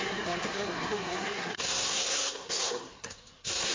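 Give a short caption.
Small DC gearmotors of a two-link robot arm driving its joints back and forth.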